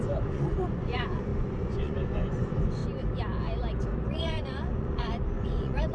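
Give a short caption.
Steady road and engine noise inside the cabin of a moving car, a constant low rumble with a hum, with people talking over it for most of the time.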